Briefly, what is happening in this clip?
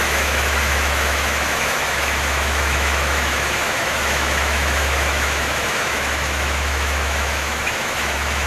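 Very heavy tropical rain pouring steadily onto trees, banana leaves and the ground, a dense even hiss.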